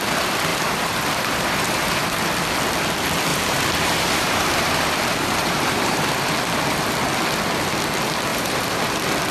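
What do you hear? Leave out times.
Rain falling steadily on wet pavement, an even, unbroken hiss.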